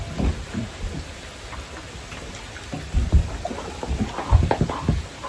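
Meat sizzling on a tabletop electric grill plate, a steady hiss, with occasional clicks and knocks of chopsticks, bowls and glasses.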